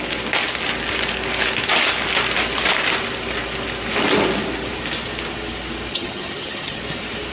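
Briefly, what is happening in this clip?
Kitchen clatter of utensils and dishes: scattered clinks of a knife and utensils against plates and containers over food sizzling in a frying pan.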